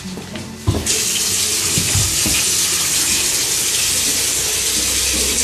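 A bathroom sink tap is turned on about a second in, and water runs steadily into the basin.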